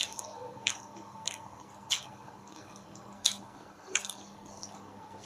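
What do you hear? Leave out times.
Mouth chewing a bready, pizza-like pastry, picked up close by a lapel mic.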